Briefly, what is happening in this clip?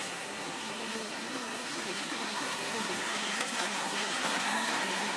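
Radio-controlled scale model tank driving over dirt.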